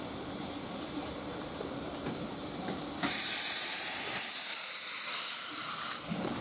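Small saddle-tank steam locomotive no. 1340 Trojan moving off with a low rumbling run. About three seconds in, a loud hiss of steam from its cylinder drain cocks sets in for about three seconds.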